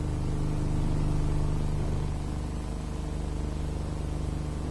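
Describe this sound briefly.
Steady hiss and hum of an old recording's sound track, with no distinct event standing out.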